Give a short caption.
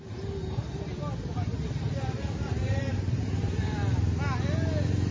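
Busy roadside noise of voices and motor vehicles.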